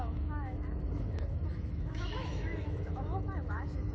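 Women's voices talking, not clearly worded, over a steady low rumble and a faint steady hum from the ride area, with a couple of brief hissing bursts.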